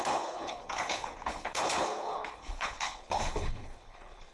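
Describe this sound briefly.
Running footsteps and gear rattle.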